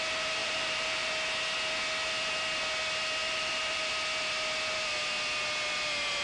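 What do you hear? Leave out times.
Small FPV quadcopter's brushless motors and propellers whining, heard from the drone's own onboard camera.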